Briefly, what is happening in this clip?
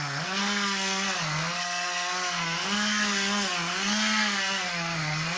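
Two-stroke chainsaw running at high speed and cutting into the base of an oak trunk. Its engine note dips and recovers again and again as the chain loads in the cut.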